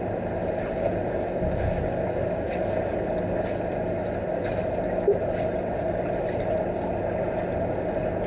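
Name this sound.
water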